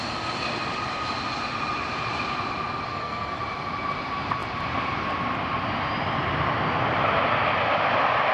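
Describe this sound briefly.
Boeing 737-200's Pratt & Whitney JT8D turbofan engines on landing.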